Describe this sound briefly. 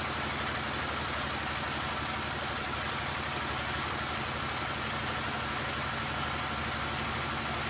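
Sawmill band saw running and cutting lengthwise through a teak log: a loud, steady machine noise of the drive and blade in the wood.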